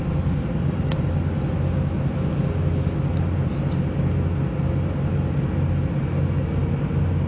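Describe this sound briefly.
Diesel railcar running, heard from inside the car: a steady rumble of the train under way.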